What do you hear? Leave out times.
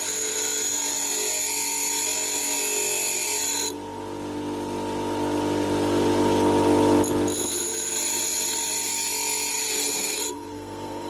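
Bench grinder switched on.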